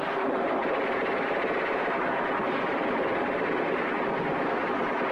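Battle sound from a war film's soundtrack: a loud, steady din with a fast pulsing texture throughout.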